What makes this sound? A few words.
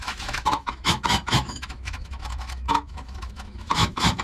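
scraping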